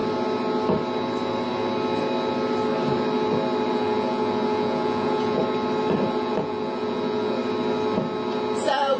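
Electric mixer running steadily with a constant hum, beating cake batter. A few faint light taps sound over it.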